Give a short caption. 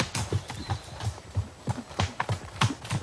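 Horses' hooves striking a dirt forest track, an uneven run of clip-clopping thuds as the hunt horses ride along it.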